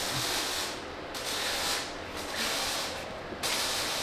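Hissing spray in repeated bursts of about a second each, with short breaks between.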